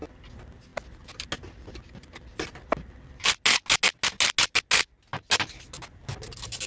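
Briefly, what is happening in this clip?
Hand tools working on the Austin-Healey Sprite's engine: scattered light metallic clicks and clinks.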